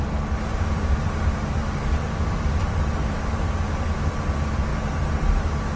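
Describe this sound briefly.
Airbus A320 flight-deck noise in flight: a steady rush of airflow and a deep engine rumble, with a steady hum and a fainter high whine from the cockpit equipment.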